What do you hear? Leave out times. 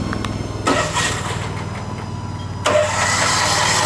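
A small engine running.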